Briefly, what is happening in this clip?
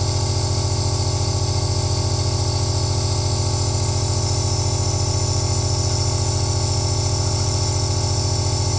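Compressor nebulizer running steadily: a constant motor hum under the hiss of air and mist passing through the medication cup and face mask.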